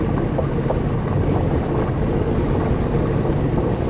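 Steady low rumble of a vehicle driving on a gravel road, heard from inside the cabin: engine and tyre noise with a few faint ticks of gravel under the tyres.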